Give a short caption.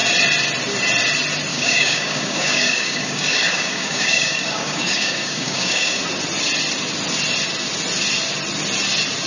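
Automatic multihead weigher and vertical packing machine running.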